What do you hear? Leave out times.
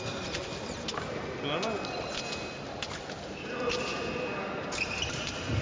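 Fencers' footwork on a sports-hall floor: shoes squeak and feet thud, with scattered sharp clicks.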